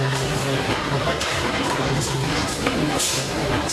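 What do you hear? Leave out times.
Mechanical power press running with a steady low drone, punching shapes out of sheet steel, with irregular sharp clanks as the ram strikes and the sheet is shifted in the die.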